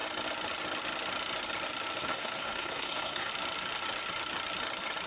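Small metal lathe running steadily, its gear train and drive clattering with a thin steady whine, while a round-nosed cutting bit takes a slow cut on the spinning workpiece.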